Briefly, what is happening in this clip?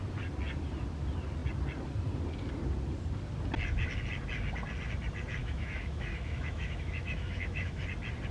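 Domestic ducks quacking.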